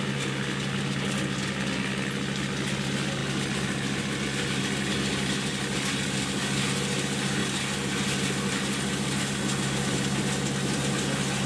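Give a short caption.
Engine of a Monchiero walnut harvester running steadily as its sweeper works through the leaf litter, with a steady whine.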